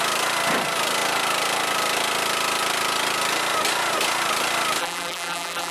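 Small gas engine of a YardMax hydraulic log splitter running steadily, with a few light knocks.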